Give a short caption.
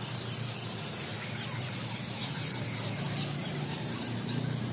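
A roosting colony of bats squeaking and chittering. Many high-pitched calls overlap into a dense, continuous chorus.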